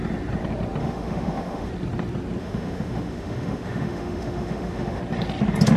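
Steady low background hum; about five and a half seconds in, a brief louder splash as water is wrung out of soaked locs into the sink.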